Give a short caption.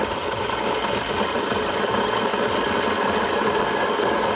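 Belt-driven electric grain mill running as it grinds dried corn kernels into meal for duckling feed, a steady mechanical grinding.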